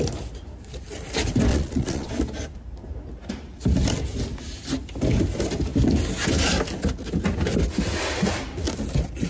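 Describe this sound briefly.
Cardboard boxes being handled: flat box sheets sliding and scraping against each other and a box pressed shut and moved, giving a run of irregular scrapes, rubs and dull thuds.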